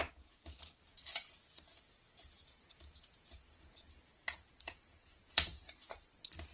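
A bone folder scraping and pressing along folds in a sheet of scrapbooking paper to crease them, with faint paper rustling and light taps. One sharp click about two-thirds of the way through is the loudest sound.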